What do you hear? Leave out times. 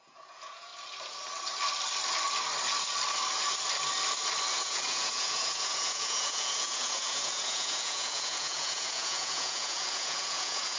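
Circa-1915 Hall and Brown No. 2 36-inch bandsaw resawing a 10-inch-wide board. After a few light knocks.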